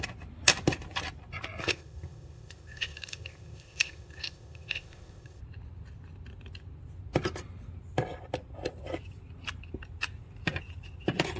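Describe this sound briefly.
Hands working on a plastic scooter key-switch housing with a small hex key: irregular clicks, taps and light scrapes of plastic and metal parts, with a few sharper knocks.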